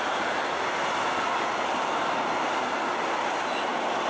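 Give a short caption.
Freight train of tank wagons and container wagons approaching and running past close by on the station track.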